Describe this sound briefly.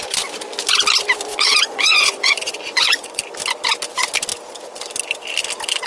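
Short, irregular squeaks and scrapes of metal as a Honda Civic manual transmission is rocked and pried off the engine.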